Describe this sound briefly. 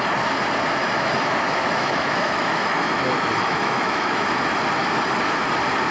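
Bernz-O-Matic hand torch blasting its flame into a small pipe furnace, a steady, loud, unbroken rush of burning gas. The furnace is at full heat, bringing a crucible of metal up to melt.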